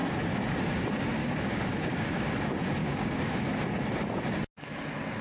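Steady road and engine rumble of a moving Toyota car, heard inside the cabin. The sound cuts out for a split second about four and a half seconds in, then carries on.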